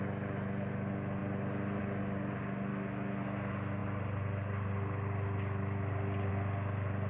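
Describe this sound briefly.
A lawn mower's small petrol engine running steadily at a constant speed.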